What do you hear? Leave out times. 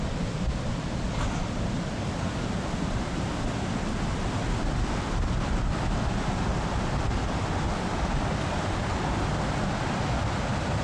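Creek water rushing over a small rocky cascade: a steady, even rush of water.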